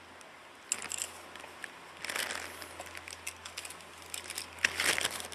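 Hands handling small parts, making three short bursts of crinkling and rustling: about half a second in, around two seconds in, and the loudest about four and a half seconds in. A steady low hum runs underneath.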